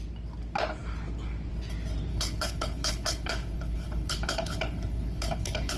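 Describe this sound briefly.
Steel plates of a concrete cube mould being handled with a few separate metal clinks.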